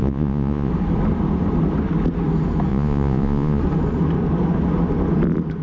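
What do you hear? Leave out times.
Steady rushing wind noise on a bike-mounted action camera's microphone.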